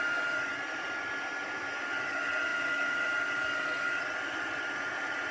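Handheld craft heat tool running steadily, its fan blowing hot air with a constant high whine over the rushing air as it heats and melts a Tyvek flower.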